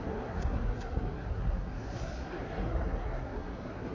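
Steady low rumble of wind and handling noise on a body-worn camera's microphone while a fish is fought on a fly rod, with a couple of faint ticks about half a second and a second in.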